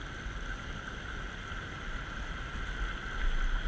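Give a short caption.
Shallow creek water running steadily over flat shale rock.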